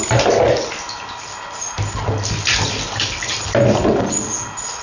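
Shallow water in a bathtub splashing and swishing as a hand scoops through it, in a few irregular splashes: one near the start, more in the middle and a sharp one about four seconds in.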